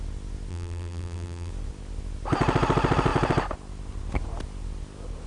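Airsoft rifle firing one rapid full-auto burst lasting about a second, followed shortly by two sharp snaps.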